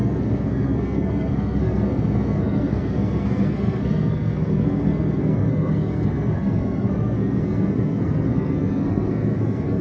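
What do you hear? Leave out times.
Steady engine and road rumble of a moving vehicle, heard from inside its cabin.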